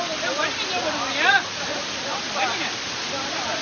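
Waterfall water sheeting down a steep rock face, a steady rushing hiss, with people's voices talking over it.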